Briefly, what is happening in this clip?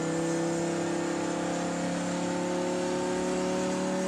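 Audi R8 V10 engine through a stainless-steel Supersprint exhaust, pulling under load on a chassis dynamometer.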